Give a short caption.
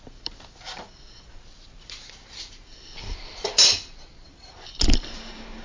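A few light clicks and bits of clatter.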